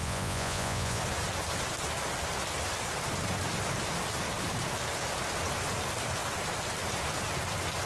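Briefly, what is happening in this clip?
Heavy rain falling steadily on tree leaves, an even hiss.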